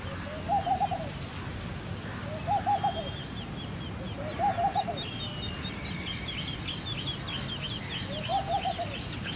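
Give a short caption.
Birds calling.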